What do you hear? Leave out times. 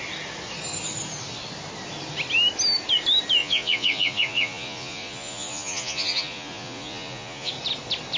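Several wild birds calling over a steady background hiss.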